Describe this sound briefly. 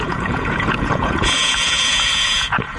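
Scuba diver breathing underwater through a regulator.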